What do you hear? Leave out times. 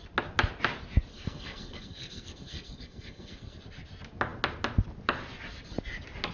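Chalk writing on a chalkboard: irregular clusters of sharp taps and short scratchy strokes as each letter and symbol is drawn.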